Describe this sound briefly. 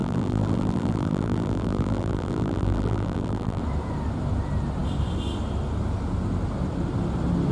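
Motorcycle engines and road traffic, with engine sounds swelling and fading as bikes pass.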